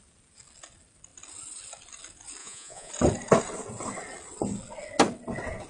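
Almost nothing for about three seconds, then a few scattered knocks and rustles with one sharp click, from someone moving about and handling things close to the microphone.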